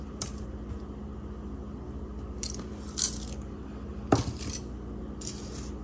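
Small metal costume jewelry pieces clinking against each other as they are picked through and set down: a handful of separate light clicks, the loudest about three and a half and nearly four and a half seconds in.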